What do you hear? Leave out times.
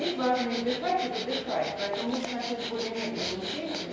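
Rapid, forceful breathing through one nostril at a time, the other held shut by hand: fast anulom vilom (alternate-nostril) pranayama. Each breath is a short, sharp rush of air through the nose, repeated in a fast, even rhythm.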